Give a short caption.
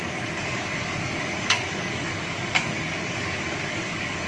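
Wok of chicken wings simmering in sauce over a gas burner, giving a steady rushing hiss.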